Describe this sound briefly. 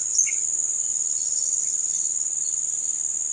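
Steady, shrill chorus of insects in the waterside grass, one unbroken high-pitched drone.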